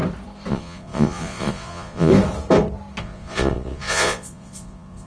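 A run of uneven knocks and thuds, about eight in all, with a steady low hum coming in about two seconds in.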